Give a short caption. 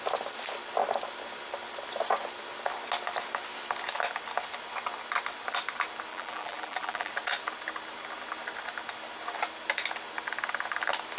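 Irregular small clicks and taps of a screwdriver and stiff wires being worked into the metal and plastic body of a 240 V NEMA 6-50 receptacle, over a faint steady low hum.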